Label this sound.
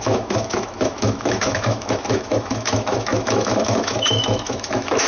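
whisk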